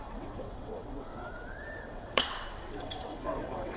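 Low murmur of a ballpark crowd, then a bit over halfway one sharp crack of a bat hitting a pitched ball, with a short ring after it.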